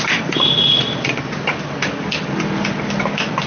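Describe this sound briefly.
Light, irregular clicks and taps of a wire balloon whisk and a silicone spatula against a stainless steel mixing bowl as stiff meringue is scraped off the whisk, over a faint low steady hum.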